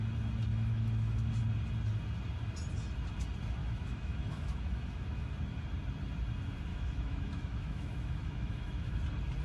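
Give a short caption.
Steady low drone inside an Airbus A350-900 cabin while the aircraft stands still: the air-conditioning and ventilation hum, with a few low steady tones and a few faint clicks.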